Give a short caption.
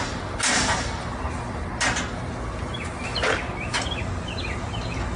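Ratchet strap being cranked tight.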